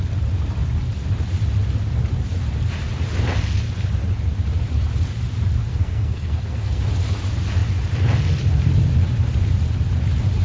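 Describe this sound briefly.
Steady low rumble of boat motors idling with wind over open water.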